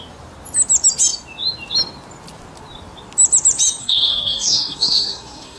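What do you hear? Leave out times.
Songbirds singing.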